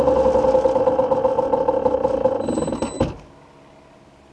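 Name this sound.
electric motor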